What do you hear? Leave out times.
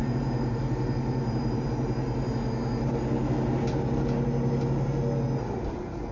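City bus under way, heard from inside the passenger cabin: steady engine and road noise, the engine note dropping and changing a few times as the bus shifts and changes speed.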